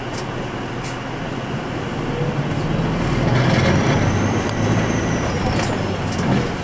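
Cabin sound of a 2006 Nissan Diesel Space Runner RA city bus under way: its diesel engine drones steadily and grows louder about two and a half seconds in, with a faint whine rising and then falling above it.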